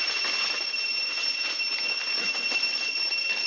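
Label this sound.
cicada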